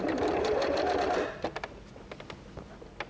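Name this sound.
sewing machine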